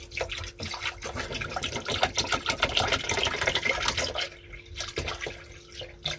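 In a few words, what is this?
pouring liquid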